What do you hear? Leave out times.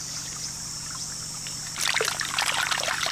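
Stream water splashing and sloshing around hands as food is rinsed in it. The splashing comes in short, irregular spells over a steady high hiss.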